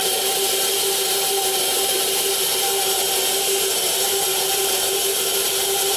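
Electric stand mixer running steadily, its motor humming with a faint regular beat as it mixes flour into cake batter.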